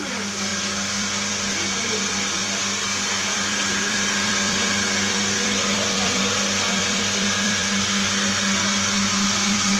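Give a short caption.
Milking machine's belt-driven vacuum pump unit running with a steady machine hum.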